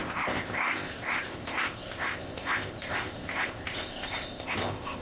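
Hand rubbing and smoothing self-adhesive tile-pattern contact paper onto a kitchen wall: soft swishing strokes about two a second, over a low steady hum.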